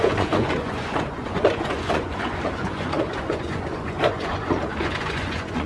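Goats eating dry feed from bowls and a plastic feeder: a steady run of small crunches and clicks.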